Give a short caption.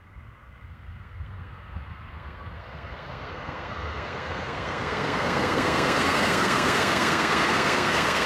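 Electric trains passing through a station at speed. The first rushes in gradually, runs past and fades away.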